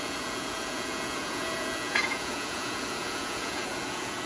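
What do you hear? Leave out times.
Electric motor and oil-bath pump of a self-contained hydraulic bender running steadily.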